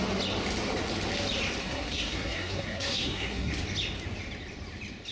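Small birds chirping repeatedly in short falling chirps, about two a second, over a low steady rumble. The whole sound fades out near the end.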